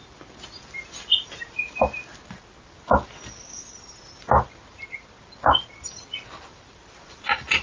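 Plastic dough scraper chopping down through a round of yeast dough and knocking on the countertop: six sharp knocks, about one every second or so, the last two close together.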